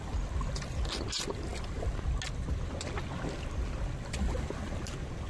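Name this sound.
spoon clinking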